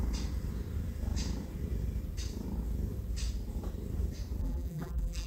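Domestic cat purring steadily, with a short, soft rasp about once a second.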